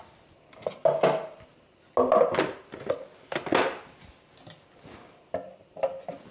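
Hard plastic parts of a Magimix Juice Expert knocking and clunking as they are handled and fitted: the juicer bowl comes off the motor base, a food-processor bowl is set onto it and a cutting disc is lowered in. The knocks come irregularly, some seven of them, with short quiet gaps.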